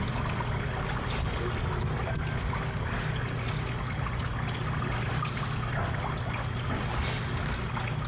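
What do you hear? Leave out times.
Water trickling steadily into a garden pond over a low steady hum, with a few short ticks or small splashes here and there.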